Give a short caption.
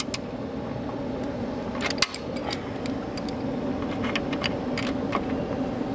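Socket ratchet wrenches clicking in quick runs of ratcheting strokes as bolts on a garden tractor's frame are turned, with a steady low hum underneath.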